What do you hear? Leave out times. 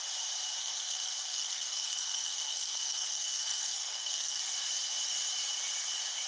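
Large sawmill band saw running with its blade cutting through a wooden log fed across the table: a loud, steady high-pitched whine with a constant tone.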